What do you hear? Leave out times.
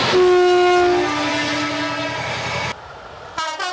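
A series of British diesel locomotive air horns, about a dozen short blasts from different locomotives in turn, many of them two-tone with a high and a low note, broken by sudden cuts. The low rumble of a locomotive engine and wheels on the rails run beneath some of the blasts.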